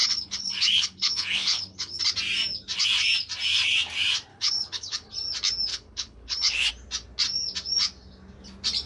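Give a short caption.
A caged Malaysian pied fantail calling noisily: short, high chirping notes repeated in quick succession, almost without pause, with many sharp clicks in between.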